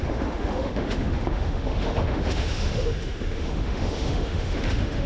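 Wind buffeting the microphone while a rider moves fast on a Onewheel GT electric board over a dirt trail: a steady low rumble with scattered small knocks, and a few faint short whines that rise and fall.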